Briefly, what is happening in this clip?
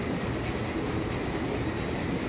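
Sulzer 6-62RTA six-cylinder two-stroke marine diesel main engine running at full speed: loud, steady engine-room noise.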